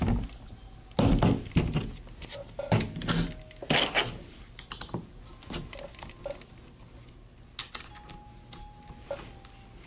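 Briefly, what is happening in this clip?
Irregular clicks, clacks and knocks of hard plastic and metal parts as a Ryobi cordless oscillating multi-tool's blade and head are handled and fitted, with parts set down on a table. The tool's motor does not run.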